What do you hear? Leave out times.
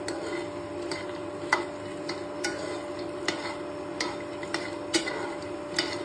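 Metal spoon stirring dry makhana (fox nuts) in a nonstick frying pan.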